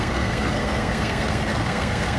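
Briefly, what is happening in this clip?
A WDM-3A diesel-electric locomotive's ALCO 251 16-cylinder engine running hard as it pulls the train away and passes close by, a dense engine sound with steady whining tones.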